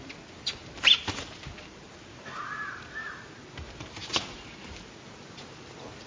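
Sounds of a boxing bout in the ring: a few sharp smacks of gloves landing, the loudest a little over half a second in, and short high squeaks, most clearly one around two and a half seconds in, typical of boxing shoes on the canvas.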